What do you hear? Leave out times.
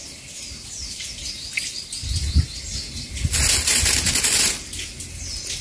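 Small birds chirping faintly and repeatedly in the background.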